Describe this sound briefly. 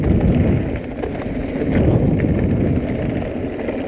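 Mountain bike riding with wind on the microphone.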